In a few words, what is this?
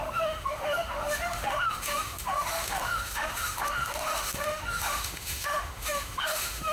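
animal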